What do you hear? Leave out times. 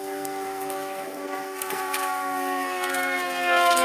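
Aircraft passing over.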